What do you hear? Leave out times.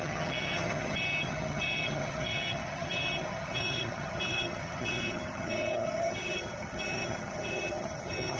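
Tata Hitachi TH86 backhoe loader's diesel engine running hard as the front bucket pushes and lifts gravel.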